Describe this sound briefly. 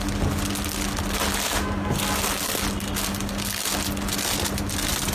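Crinkling and rustling of material being handled, in irregular bursts, over a steady low hum.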